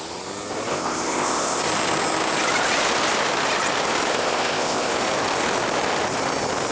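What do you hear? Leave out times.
Motorcycle engine and wind buffeting the microphone while riding.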